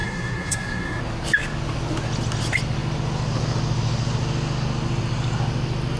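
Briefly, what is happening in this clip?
Butyl sealant tape being worked off its roll and pressed onto a plastic roof-fan flange.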